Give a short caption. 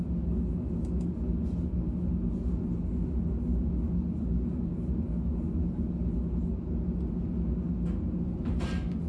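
Steady low mechanical hum of shop machinery.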